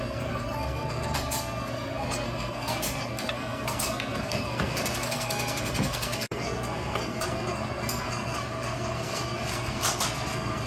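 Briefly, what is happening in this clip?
Small metal pick clicking and tapping against a cast-iron egg-cake mold and a stainless wire-rack tray as the cakes are lifted out, many short sharp clicks over a steady mechanical hum.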